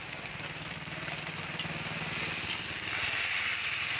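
Coconut-milk batter sizzling in the cups of a hot cast-iron kanom krok pan. About three seconds in, a louder hiss sets in as more batter is poured from a metal pitcher into the cups. A steady low hum runs underneath.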